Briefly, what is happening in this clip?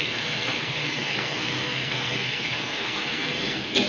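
Onion paste sizzling in hot oil in a metal kadai as a spatula stirs it, knocking and scraping against the pan at irregular intervals.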